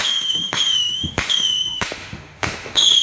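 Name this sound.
fireworks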